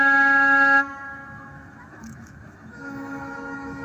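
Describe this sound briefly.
Railway locomotive horn sounding.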